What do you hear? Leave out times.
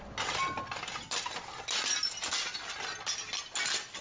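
Broken clay roof tiles clinking, clattering and shattering as they are pulled off a hail-damaged roof and pieces are dropped.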